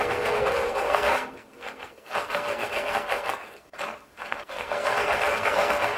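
Metal palette knife scraping chocolate whipped cream smooth on a turning cake turntable: a steady rasping scrape in three stretches, each a second or two long, stopping abruptly near the end.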